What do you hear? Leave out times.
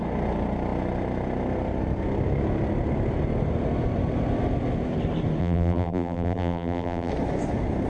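Go-kart engine running hard through a lap, its pitch rising and falling as the kart accelerates out of corners and lifts off into them.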